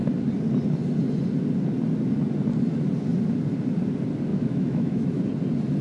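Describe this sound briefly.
Steady cabin noise of a jet airliner in flight, heard inside the cabin at a window seat: a deep, even rush that does not change.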